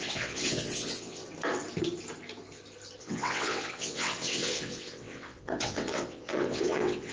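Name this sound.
pouring water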